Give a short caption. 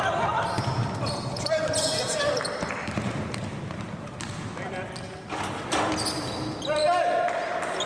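Live court sound from a basketball game: the ball bouncing on a hardwood floor and players calling out in a large, echoing arena.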